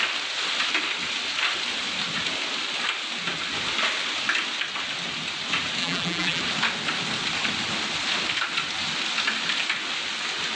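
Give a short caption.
Heavy rain mixed with hail pelting a concrete yard: a steady, dense hiss dotted with many sharp ticks of hailstones striking.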